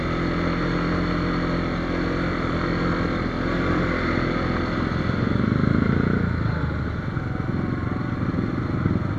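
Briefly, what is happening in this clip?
ATV (quad) engine running under way on a dirt trail.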